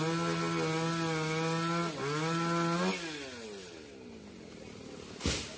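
Two-stroke chainsaw running at high revs, dipping briefly about two seconds in, then winding down and fading after about three seconds. One sharp knock near the end.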